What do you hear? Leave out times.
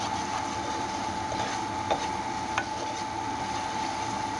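Thick curry base bubbling and sizzling in a pan as it is stirred with a wooden spoon, with three sharp clicks along the way. A steady thin whine runs underneath.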